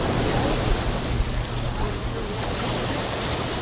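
Sea surf washing onto a beach: a steady rushing noise.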